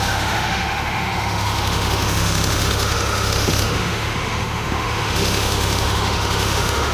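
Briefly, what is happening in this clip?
Sonalika DI 745 III tractor's three-cylinder diesel engine running under load while hauling a loaded trolley, steady and growing louder as it comes closer, its note rising and falling a few times.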